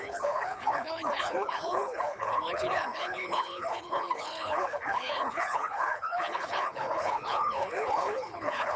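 A yard full of Alaskan husky sled dogs yipping, whining and barking together in a continuous overlapping chorus.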